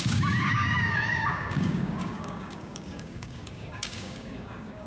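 A loud thud followed by a long, high-pitched wavering shout in the manner of a kendo kiai, with a second thud about two seconds in. A single sharp crack follows near four seconds.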